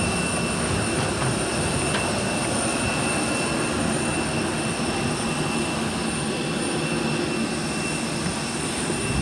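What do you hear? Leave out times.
Loud, steady turbine noise from a parked jet airliner on the ramp.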